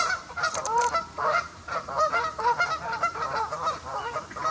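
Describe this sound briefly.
A flock of waterfowl calling.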